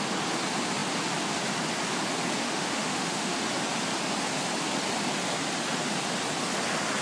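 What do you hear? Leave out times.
A steep mountain cascade: white water rushing over rocks and logs close by, a steady, loud, unbroken rush of water.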